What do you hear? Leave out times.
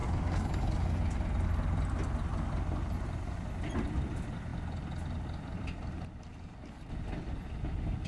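John Deere 6920 tractor's diesel engine running steadily, with scattered metal clanks and knocks as the air seeder's folded wings are lowered hydraulically.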